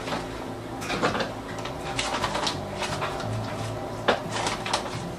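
Kitchen handling sounds: a plastic pouch of shake mix being rustled and light clicks and knocks of containers on the counter, as a string of separate short strokes over a low steady hum.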